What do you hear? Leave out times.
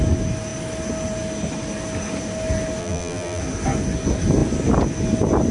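Steady high whine from the parked Airbus A350-1000 and its ground machinery, over a fluctuating low rumble.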